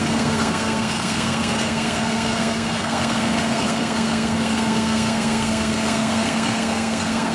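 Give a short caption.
A New Holland self-propelled forage harvester chopping maize, its engine and chopper running steadily under load, mixed with the tractor hauling the silage trailer alongside.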